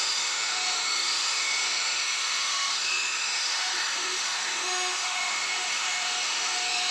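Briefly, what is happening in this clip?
Hand-held plunge router running steadily with a high whine, its bit cutting curved grooves into an MDF board.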